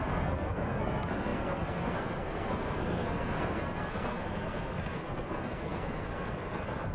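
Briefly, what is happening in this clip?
Snow and air pouring through the torn, air-supported fabric roof of the Metrodome onto the field.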